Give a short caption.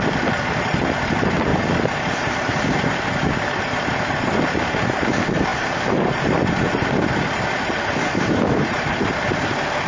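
Peterbilt 379 dump truck's Caterpillar C15 turbo diesel engine running steadily.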